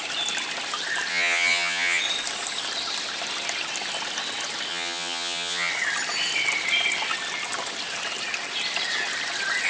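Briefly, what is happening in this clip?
Steady trickle of running water, with small birds chirping now and then.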